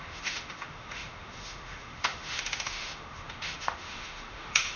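Long-handled torque wrench tightening connecting rod cap bolts on a HOWO truck engine. A sharp click comes about two seconds in, followed by a quick run of ratchet clicks, then another single click, and a loud sharp click near the end.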